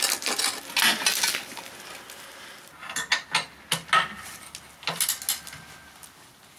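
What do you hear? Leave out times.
Rusty steel motorcycle parts and hand tools clanking and clinking as a rusted mini chopper is taken apart by hand.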